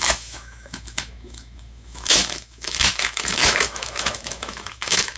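Clear plastic shrink-wrap on an album being pulled and torn open by hand: crinkling and tearing in separate bursts, with the loudest, sharpest one a little under halfway through.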